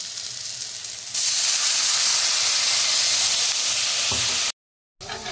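Water poured into a hot kadhai of frying onion-tomato masala. A low sizzle jumps, about one and a half seconds in, to a loud, steady hissing sizzle as the water hits the hot pan and steams. It cuts off suddenly near the end.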